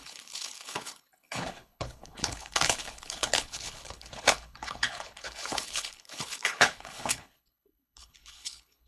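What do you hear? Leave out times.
Cellophane shrink wrap crinkling and tearing as it is stripped off a sealed trading-card box, with cardboard flaps and foil packs handled in irregular rustles and light knocks.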